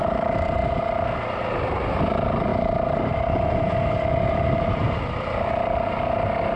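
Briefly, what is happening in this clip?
Yamaha dirt bike engine running on a trail ride. Its note holds a steady pitch that drops out briefly several times, over a continuous rough low rumble.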